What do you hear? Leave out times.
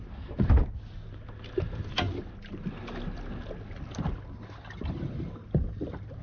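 Scattered knocks and clicks of gear being handled aboard a small fishing boat.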